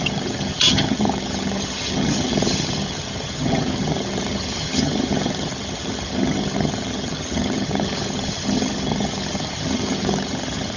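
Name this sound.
cat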